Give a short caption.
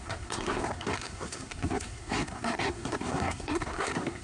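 Light, irregular clicks, taps and rustles of hands handling a clear plastic toy stadium while putting stickers on it.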